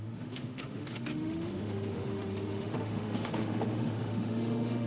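An off-road 4x4's engine revving, its pitch climbing about a second in and then held high, with scattered knocks and clatter over it.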